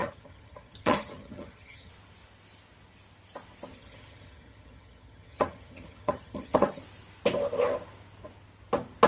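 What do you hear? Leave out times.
A small soft robot being handled on a wooden desk.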